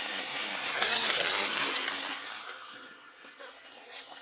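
Malachite DSP shortwave receiver hissing loudly with band noise on the 3.5 MHz (80 m) band, all above about 4 kHz cut off by its filter, with the preamplifier on, which the operator says should be off on this band. The hiss sinks away over the last two seconds, leaving faint wavering signals.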